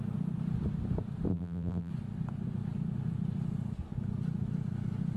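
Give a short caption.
Sailboat's inboard engine running steadily under way, a low-pitched drone, with a few faint clicks.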